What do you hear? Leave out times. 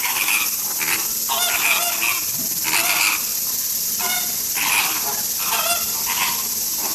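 A flock of flamingos calling, many short goose-like honks repeating and overlapping, with a steady high hiss underneath.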